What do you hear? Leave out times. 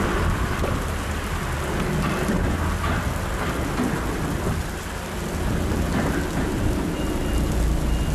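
Heavy rain pattering on the wet truck cab and an outside-mounted camera, over the low rumble of a DAF XF truck's diesel engine and tyres on the wet yard as it rolls slowly.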